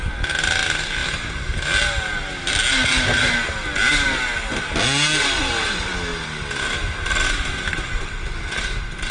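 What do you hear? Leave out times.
Dirt bike engine revving hard in repeated bursts, its pitch climbing and falling again and again, as the bike struggles stuck in deep mud.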